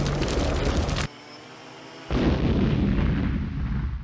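Explosions from drone strikes: heavy rumbling blast noise with crackle, broken about a second in by a short quieter lull with a faint steady hum, then another loud rumbling blast.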